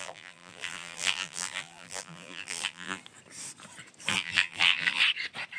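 Small dog making short, irregular vocal and breathing sounds at close range as it scrambles over a person's lap, mixed with its fur and the person's clothing rubbing against the phone; a louder run of sounds about four seconds in.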